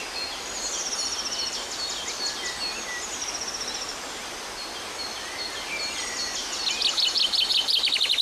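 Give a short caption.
River water running over stones, with birds singing.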